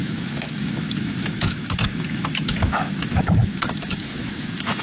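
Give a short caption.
Irregular small metallic clicks and scrapes of a hook tool picking at the snap ring under the pressed-down lock plate of a GM tilt steering column.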